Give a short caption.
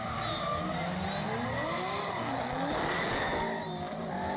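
Two drift cars sliding in tandem, engines revving up and down and tyres squealing.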